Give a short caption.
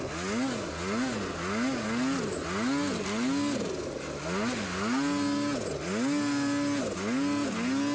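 Ski-Doo snowmobile's two-stroke engine revved hard while the sled ploughs through deep powder, its pitch swinging up and down again and again with the throttle and held high for stretches.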